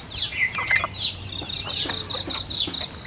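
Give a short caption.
Birds chirping and calling in short, quickly repeated notes, with a few brief buzzy trills.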